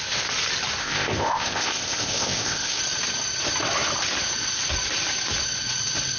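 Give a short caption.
Dry leaf litter and twigs crackling and rustling underfoot, in many short irregular clicks.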